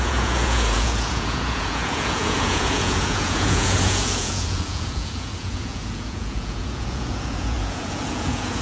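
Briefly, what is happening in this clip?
Road traffic: cars passing one after another, their tyre hiss swelling and fading several times over a steady low rumble.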